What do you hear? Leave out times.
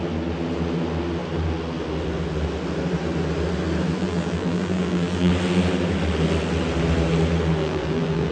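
Four 500cc single-cylinder speedway bikes racing round the track, their engines making one steady, continuous drone.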